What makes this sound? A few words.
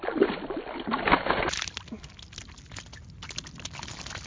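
fish splashing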